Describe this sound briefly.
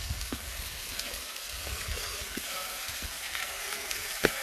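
Small waterfall cascading over rocks.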